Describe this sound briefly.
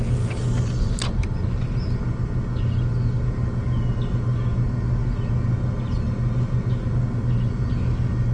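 A steady low engine hum runs throughout.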